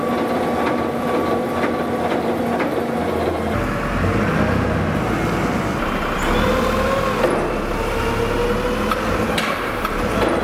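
Wheel loader running a REMU screening bucket: steady engine and hydraulic machinery noise as the bucket's rotating discs sift compost, with a whine that slides up and down in pitch in the second half.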